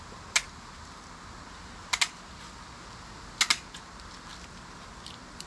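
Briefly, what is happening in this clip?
Tin snips cutting through a gar's hard, scaly skin along the side of the fish.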